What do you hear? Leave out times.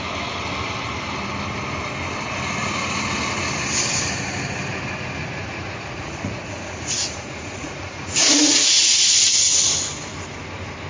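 Portable line boring machine running steadily, with a boring bar cutting oversize in a Cat 980G loader arm bore.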